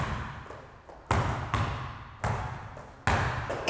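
Basketball dribbled hard on an indoor court: five bounces at uneven spacing, closer together near the end, each ringing briefly in the gym.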